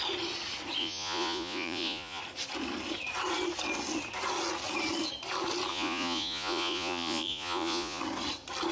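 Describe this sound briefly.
A cow being hand-milked: milk squirting from the teats in alternating streams into a metal bucket, in an even rhythm of squirts.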